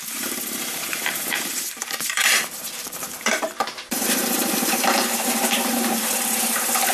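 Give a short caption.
A cotton pad rubbed back and forth along a steel machete blade, polishing it by hand: a soft rubbing hiss with scattered sharp clicks and taps.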